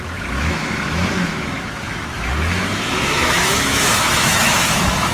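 Nissan Patrol's engine revving in three short rising bursts as the 4x4 crawls through a muddy creek rut, then a louder hiss of the tyres churning mud from about two and a half seconds in.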